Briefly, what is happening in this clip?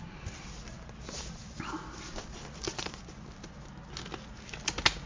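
Rustling of paper inner sleeves and cardboard as vinyl LPs are slid out and handled, with scattered light taps and clicks.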